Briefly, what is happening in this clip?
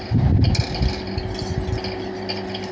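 Wire whisk clicking and scraping against a thin aluminium saucepan as a milk-and-starch cream is stirred continuously on the heat to thicken. A steady low hum runs underneath, with a couple of dull bumps.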